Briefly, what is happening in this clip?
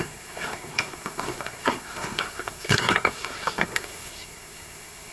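Plastic gel highlighters being handled and set down one by one on a desk: a series of irregular sharp taps and clicks.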